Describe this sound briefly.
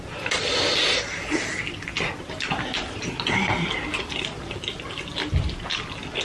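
Wet chewing and lip-smacking of two people eating saucy chicken wings, with many short scattered clicks from mouths and fingers.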